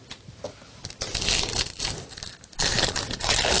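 Trading-card pack wrapper being crinkled and torn open by hand, in two spells of noise, the louder one near the end.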